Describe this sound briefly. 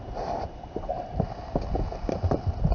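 Scattered knocks, taps and scrapes on a bass boat's deck as a caught bass is landed and handled.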